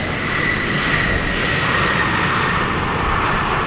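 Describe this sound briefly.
Embraer E190 jet airliner arriving to land, its two CF34 turbofan engines running loud.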